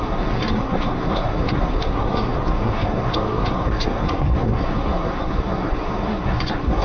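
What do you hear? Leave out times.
Steady low engine rumble.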